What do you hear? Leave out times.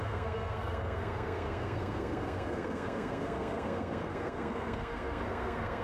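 MBTA Commuter Rail bilevel coaches rolling slowly past on the rails, a steady rumble of wheels and running gear.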